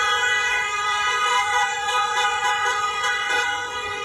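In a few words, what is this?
car horn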